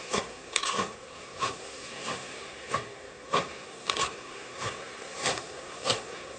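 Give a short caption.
QJ-class 2-10-2 steam locomotive hauling a loaded coal train.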